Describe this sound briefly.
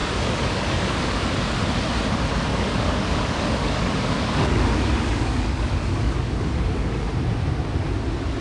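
Steady rush of water from a small mountain stream pouring over a waterfall, with wind buffeting the microphone.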